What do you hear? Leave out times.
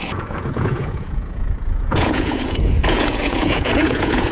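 Downhill mountain bike ridden fast over a dry, rocky dirt trail: tyres crunching over gravel and stones, with the bike rattling in many sharp clicks.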